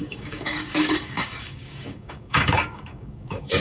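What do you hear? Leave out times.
Crockery being washed by hand in a stainless steel sink: cups and plates clinking and knocking against each other and the sink, about half a dozen sharp knocks.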